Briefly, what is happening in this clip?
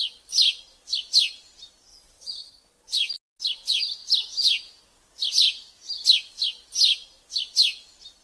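Small birds chirping in quick runs of high notes.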